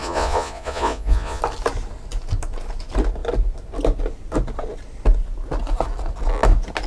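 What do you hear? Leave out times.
Hands opening and handling trading card boxes and packs: plastic wrapper crinkling with many irregular sharp clicks and taps of cardboard and cards.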